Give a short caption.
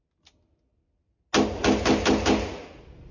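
Semi-automatic pistol with a muzzle compensator firing on an indoor range, each shot sharp and echoing.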